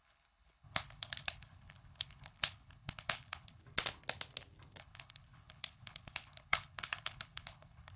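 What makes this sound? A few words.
wood fire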